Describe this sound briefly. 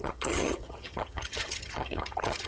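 Close-miked eating: biting and chewing of braised octopus pieces, a dense run of small clicks and crunchy mouth sounds with a few louder bites along the way.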